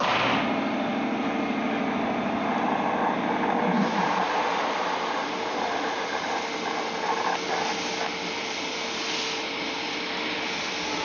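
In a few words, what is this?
train air brake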